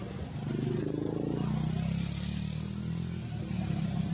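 Motor vehicle engine running steadily, growing louder about a second in.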